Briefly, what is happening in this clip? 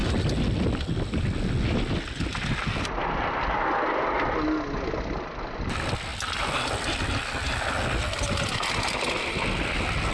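Wind buffeting the action camera's microphone as a mountain bike rolls fast down a dry gravel trail, with the crunch of tyres on loose gravel and frequent clicks and rattles from the bike over bumps.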